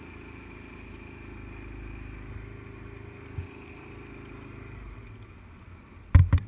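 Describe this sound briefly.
Quad (ATV) engine running steadily over rough sand.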